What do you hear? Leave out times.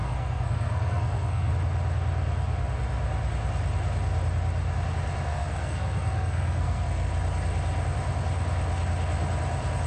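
HŽ series 2044 diesel locomotive's engine running under load, a deep, steady drone, as it hauls a heavy freight train on a loaded test run and comes up close.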